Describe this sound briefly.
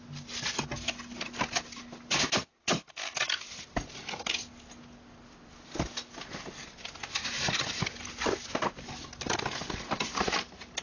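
Scattered metallic clicks and clinks of hand tools and bolts: a triple-square bit on an extension being worked on the CV axle's inner flange bolts, and the loosened bolts being handled.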